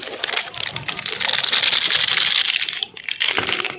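Plastic cement bag crinkling and rustling as it is handled and shaken to empty white cement powder into a pan. It is loudest in the middle, a dense crackle of many small ticks.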